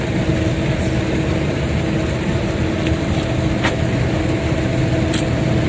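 A steady mechanical hum with a faint held tone over a background hiss, broken by two short clicks, about four and five and a half seconds in.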